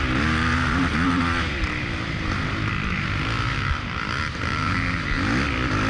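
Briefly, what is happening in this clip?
Dirt bike engine revving up and down as it is ridden hard over rough trail.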